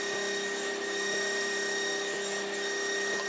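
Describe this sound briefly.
Table saw running steadily at full speed, with a few short knocks as the wood and sled are handled between cuts for the axle slots.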